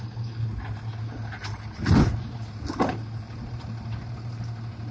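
Diesel engine of an automated side-loading garbage truck running steadily at low speed as the truck creeps up to the bins. A loud short clank about one and a half seconds in, and a smaller one about a second later.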